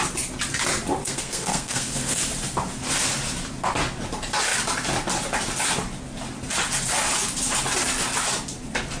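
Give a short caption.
Foil hockey-card pack wrappers being torn open and crinkled while the cards are pulled out and handled, in irregular rustling bursts.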